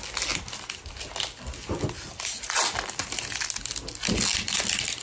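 Foil wrapper of a football trading-card pack crinkling and being torn open, in irregular bursts, loudest about three seconds in and again around four and a half seconds in.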